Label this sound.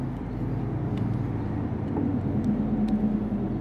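machine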